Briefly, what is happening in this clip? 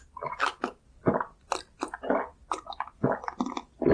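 Chewing and crunching of spicy marinated raw crab.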